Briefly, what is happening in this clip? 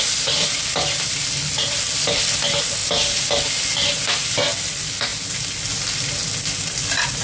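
Onion, garlic and peppers sizzling in hot oil in a wok while being stir-fried, with a metal spatula scraping and clacking against the wok many times.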